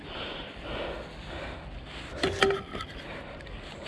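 Rustling of handling and movement, with a quick cluster of clicks and a short ringing clink about two and a half seconds in and a single sharp knock near the end.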